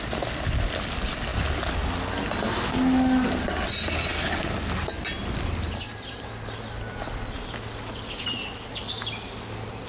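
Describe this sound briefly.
Syrup for violet jam bubbling at a rolling boil in an enamel pot, with a metal spoon clinking against the pot now and then.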